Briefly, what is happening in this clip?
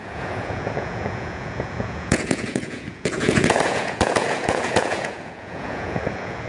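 A 500-gram Academic Pyro fireworks cake firing in volleys.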